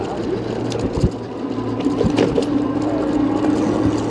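Bicycle riding along with wind rushing on the microphone and a steady low hum underneath. Two short knocks from the bike come about a second in and again about halfway through.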